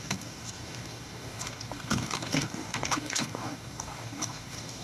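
Gill net being hauled in by hand over the side of a metal boat: faint scattered light knocks and rustles, clustered in the middle, over a faint steady low hum.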